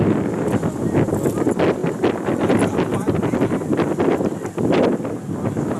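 Avro Lancaster bomber's four Rolls-Royce Merlin V12 piston engines droning steadily as it flies past overhead, with wind buffeting the microphone.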